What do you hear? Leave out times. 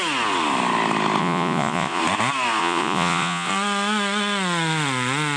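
Freshly rebuilt Husqvarna 372XP two-stroke chainsaw at full throttle, cutting rounds off a log. In the wood the engine holds a steady, pulled-down pitch.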